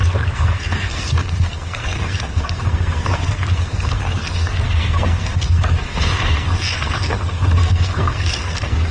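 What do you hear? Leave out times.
Water splashing and lapping against a sea kayak's hull as it is paddled across choppy open water, with wind buffeting the microphone as a low fluttering rumble. A few sharper slaps or knocks stand out now and then.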